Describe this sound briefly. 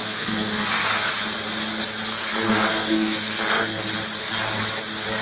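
A high-pressure water jet from a washer lance hissing steadily as it blasts mud off a tank's hull, over a steady engine hum.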